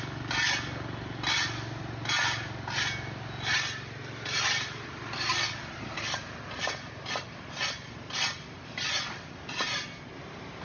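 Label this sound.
scraping tool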